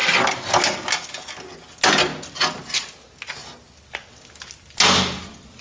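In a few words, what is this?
power tool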